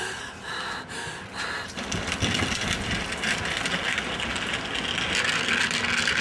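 Wheeled suitcase rolling over pavement, its wheels rattling in a stream of small clicks, over general street noise.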